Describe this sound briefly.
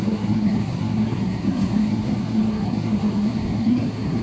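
Steady drone of a jet airliner's engines heard inside the passenger cabin as the plane taxis, a low, even hum.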